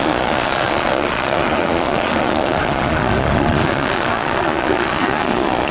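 Steady wind noise on the microphone, an even low rush with no distinct events.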